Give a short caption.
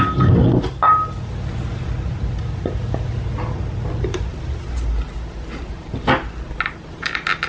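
Cordless electric screwdriver driving in the screws that close a pedestrian call button's housing: a short burst.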